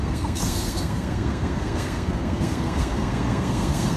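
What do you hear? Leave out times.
Freight train's cars rolling across a girder railway bridge.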